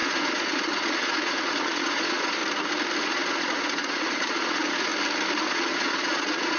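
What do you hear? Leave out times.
Small battery motor of a vintage 1990 Barbie toy washing machine and dryer turning the plastic drums, a steady whir that does not change.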